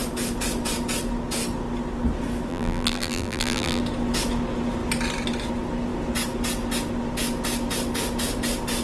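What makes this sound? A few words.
spray paint can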